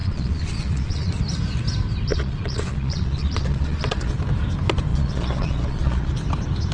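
Small screwdriver driving a screw into the plastic body of a toy truck: scattered sharp clicks and ticks of metal on hard plastic, the strongest about four and five seconds in. Under it a steady low background hum, and a run of short high chirps through the first four seconds.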